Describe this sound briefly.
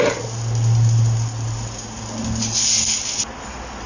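Stuffed aloo paratha sizzling as it is laid into a hot, lightly oiled nonstick frying pan.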